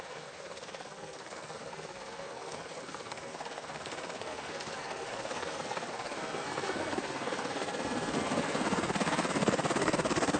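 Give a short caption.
UH-60 Black Hawk helicopter running close by.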